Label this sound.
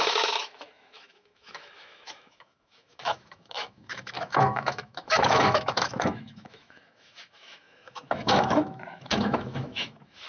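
cordless drill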